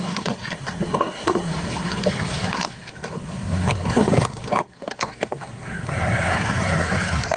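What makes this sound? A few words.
rooster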